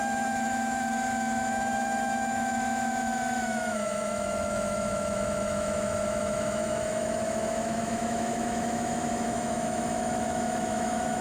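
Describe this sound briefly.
FPV quadcopter's brushless motors and propellers humming steadily in flight, on a 6S battery.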